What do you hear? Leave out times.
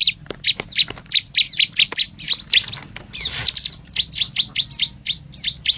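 Bar-winged prinia singing.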